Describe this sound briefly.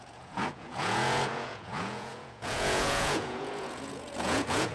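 A monster truck's engine revving hard in repeated bursts that rise and fall, broken by loud bangs and crashes as the truck lands its wheelies and climbs onto crushed cars.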